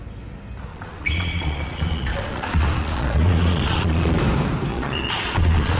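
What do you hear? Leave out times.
Table tennis rally: the celluloid-type ball clicking back and forth off the bats and table, with shoes squeaking and thudding on the court floor.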